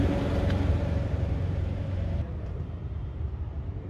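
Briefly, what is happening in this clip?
Yanmar YM357A tractor's diesel engine running steadily.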